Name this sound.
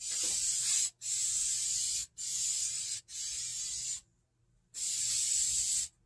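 spray can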